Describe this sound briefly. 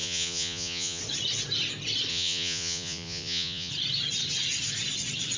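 A flock of budgerigars chattering, a steady run of many overlapping high chirps and warbles.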